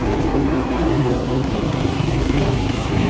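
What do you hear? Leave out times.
Off-road go-kart's small engine running steadily under throttle, heard from the driver's seat while driving over a dirt track.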